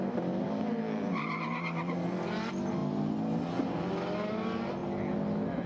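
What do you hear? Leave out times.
Subaru Impreza WRX STi and a rival drag car launching off the line and accelerating hard down the strip, their engine notes climbing and dropping back at each gear change. Wind buffets the microphone.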